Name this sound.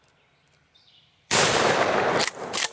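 turkey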